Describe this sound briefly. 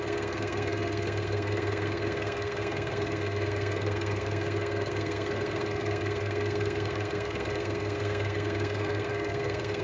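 Cine film projector running with a steady mechanical whir and hum.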